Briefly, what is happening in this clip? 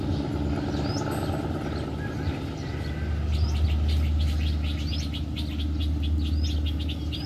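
Low, steady drone of a diesel locomotive hauling a passenger train away from the station.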